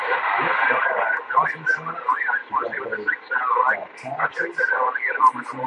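A station's voice coming in over a CB radio receiver, thin and narrow-sounding with a bed of static hiss behind it. The transmission opens abruptly at the start and cuts off just after the end.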